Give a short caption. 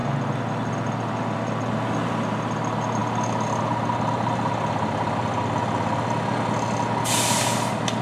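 Fire engine's diesel engine running steadily.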